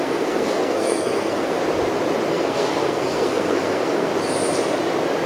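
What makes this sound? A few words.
ambient noise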